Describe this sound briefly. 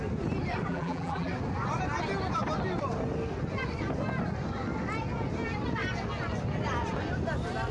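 Several people talking over one another aboard a boat, over a steady low noise from the moving boat.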